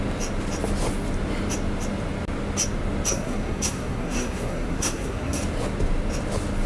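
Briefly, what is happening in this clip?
Steel dip-pen nib scratching on paper in short, quick strokes as a manga page is inked, with a few louder scratches among them.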